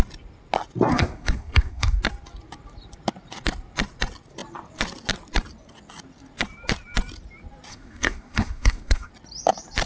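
A wooden stick jabbing and prying into pebbly sand and gravel around a buried stone: a run of sharp, uneven clicks and knocks, two or three a second, as the stick strikes the pebbles. A brief scuffle near the end as fingers dig into the gravel.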